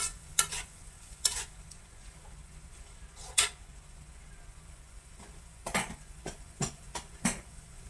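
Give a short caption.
A metal spatula scraping and clanking against a wok as mixed vegetables are stir-fried, over a faint sizzle. The scrapes come in quick clusters.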